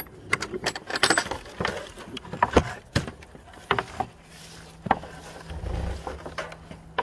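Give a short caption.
A wooden gate and its metal hook-and-eye latch being worked open.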